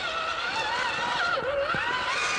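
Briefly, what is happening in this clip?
Traxxas Summit RC truck's electric motor and drivetrain whining as it crawls over rocks, the pitch rising and falling with the throttle.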